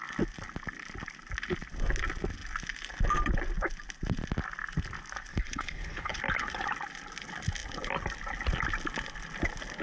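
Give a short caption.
Underwater sound through a diving camera.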